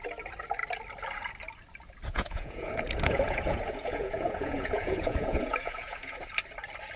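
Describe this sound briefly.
Water gurgling and bubbling as heard by a camera held underwater in a swimming pool, muffled and swelling in a few surges.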